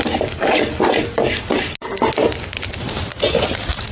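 A perforated steel spatula scrapes and stirs cumin, fenugreek and mustard seeds around a steel kadai in repeated strokes. Sharp little crackles come through it as the mustard seeds pop in the hot oil.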